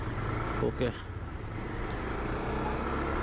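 Bajaj Pulsar 220F's single-cylinder engine running as the bike rides along, heard from the bike-mounted camera with steady wind and road noise that builds slightly.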